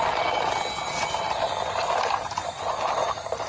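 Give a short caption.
Battery-powered plastic toy train running, its small motor and gears whirring and rattling as it moves over a stone tile floor. The sound swells and fades a few times.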